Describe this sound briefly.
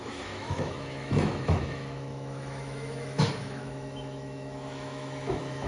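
Haas VF-6/40 CNC vertical machining center running.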